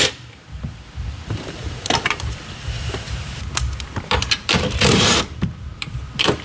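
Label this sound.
impact wrench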